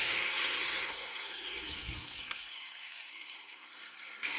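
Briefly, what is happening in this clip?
Angle grinder cutting the threaded end off a steel pipe nipple.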